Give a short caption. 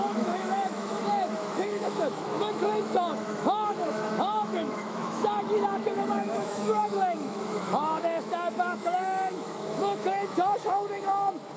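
A pack of Rotax Max 125 cc single-cylinder two-stroke kart engines racing on the circuit. Many overlapping engines rise and fall in pitch as the karts brake for corners and accelerate out of them.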